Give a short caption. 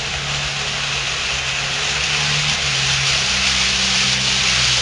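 HO and N scale model trains running on a layout.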